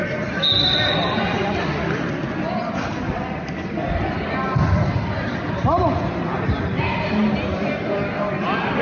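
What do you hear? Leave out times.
Wrestling shoes squeaking and scuffing on the mat, with a few short high squeaks and some sharp thumps, as two wrestlers grapple in a standing tie-up. Spectators' and coaches' voices carry on underneath in the reverberant gym.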